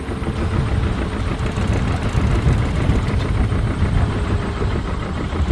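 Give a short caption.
Wind rumbling and buffeting on the microphone over the rush of water along the hull of a sailboat under way in choppy sea.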